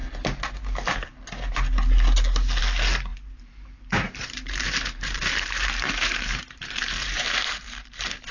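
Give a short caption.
A cardboard Funko blind box being torn open and the small bag inside crinkled as it is opened: several spells of tearing and crinkling, with scattered clicks and knocks of handling between them.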